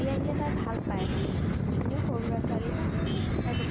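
Wind buffeting in through an open car window, with steady road noise from the moving car and a voice talking over it.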